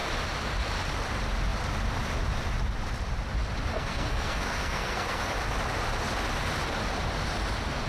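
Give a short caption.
Wind buffeting the microphone over breaking waves and surf.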